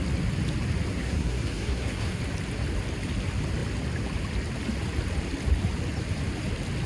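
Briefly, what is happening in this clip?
Steady rushing of moving water.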